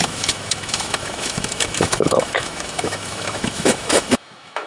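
Irregular clicks and light knocks of plastic wiring-loom clips and cables being handled and pressed into place on a washing machine's metal cabinet, with a louder cluster of clicks about two seconds in. The sound cuts off suddenly near the end.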